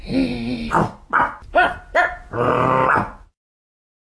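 A dog growling, then four short barks in quick succession, then another longer growl.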